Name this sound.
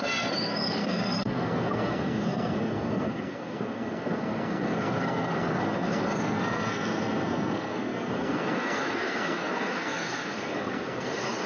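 passenger train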